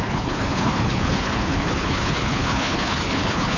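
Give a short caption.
Steady noise of surf breaking on the shore below, mixed with wind on the microphone.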